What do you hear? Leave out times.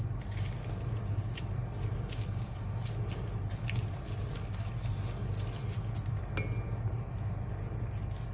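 Soft crinkling and small taps of gloved hands folding a spring roll wrapper around its filling.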